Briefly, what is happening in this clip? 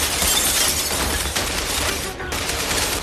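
Action-film gunfire.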